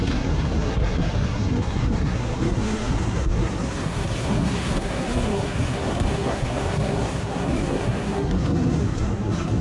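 Wind buffeting the microphone over the steady wash of shallow surf.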